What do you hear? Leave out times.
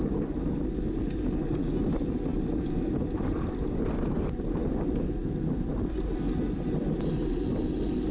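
Wind buffeting the microphone of a handlebar-mounted camera on a moving road bike: a steady, heavy rushing rumble.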